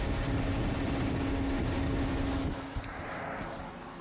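Pop-up camper's propane furnace running with its burner lit: a steady rumble of blower and flame with a constant hum, loud up close, then quieter about three seconds in, with a couple of light clicks near the end.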